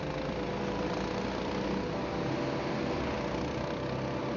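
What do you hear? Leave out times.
Go-kart engines running on the track, a steady drone that holds its pitch.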